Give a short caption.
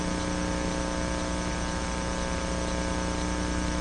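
Steady electrical hum made of several unchanging tones, with hiss over it: the noise floor of a silent archival film transfer.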